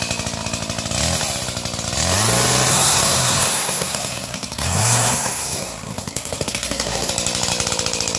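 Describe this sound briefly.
Two-stroke chainsaw idling between cuts and revving up to speed several times as it cuts limbs off a felled tree.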